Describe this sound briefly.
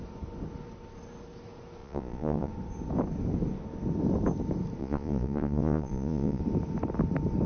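Wind turbines running.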